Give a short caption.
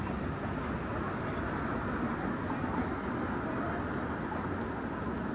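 Downtown street ambience: a steady, even wash of city traffic noise.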